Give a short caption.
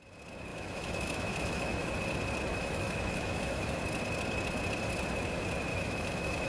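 English Electric Class 20 diesel locomotive with its turbocharged engine running, a steady high whistle over the engine note, in passages broken by abrupt cuts.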